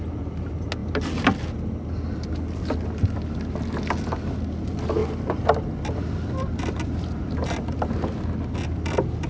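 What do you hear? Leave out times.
A gill net being hauled by hand over the side of a wooden boat: irregular splashes, drips and knocks as wet net and floats come over the gunwale and land on the deck. A steady low motor hum runs underneath.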